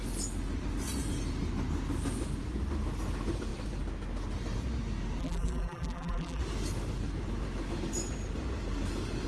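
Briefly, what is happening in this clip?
Double-stack intermodal freight cars rolling past: a steady rumble of steel wheels on rail.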